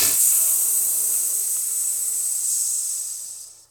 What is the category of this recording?
Sound effects > Animals